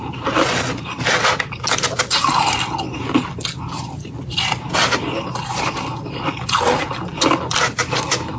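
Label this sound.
ice chewing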